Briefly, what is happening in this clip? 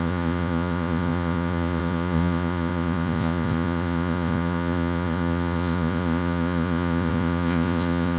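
1984 Kenmore microwave oven running, a steady electrical hum while it heats a Resolve stain stick inside.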